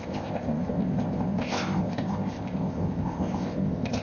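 Thick lentil dal in a kadai being stirred with a ladle while it simmers: soft wet sloshing and bubbling over a steady low hum.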